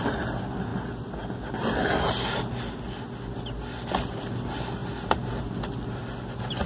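Scattered small clicks and a short rustling scrape in a cardboard box as a nestling bird is hand-fed with metal forceps, the rustle coming about one and a half seconds in.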